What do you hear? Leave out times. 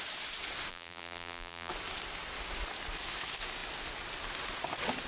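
Rice leaves rustling and swishing against a body moving through a dense field of young rice plants, in noisy swells over a steady high hiss.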